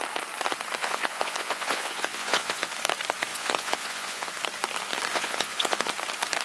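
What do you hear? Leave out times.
Steady rain falling, a dense patter of drops hitting a surface.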